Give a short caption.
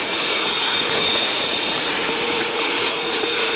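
Vacuum cleaner running steadily with a constant whine, its hose nozzle sucking leaves and dirt out of a van's plenum under the windscreen, with a few short clicks.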